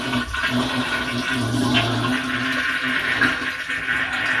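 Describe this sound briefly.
Toilet flushing with its water supply shut off, the handle held down so the tank empties into the bowl without refilling.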